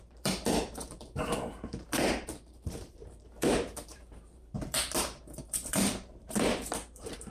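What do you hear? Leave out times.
Plastic packing straps being cut and pulled off a cardboard box: about ten sharp snaps and slaps against the cardboard, with rustling in between.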